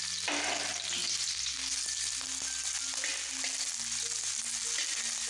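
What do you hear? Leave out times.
Sliced onion, garlic and green chilli sizzling in hot oil in a steel wok while being stirred with a fork.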